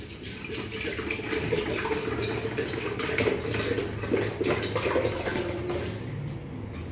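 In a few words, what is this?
pouring water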